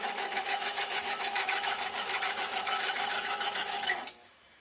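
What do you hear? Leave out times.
Homemade electric drill, built from an old twin-tub washing-machine motor driving the chuck through a gear reducer, running with a steady whine and a rapid, even ticking rattle.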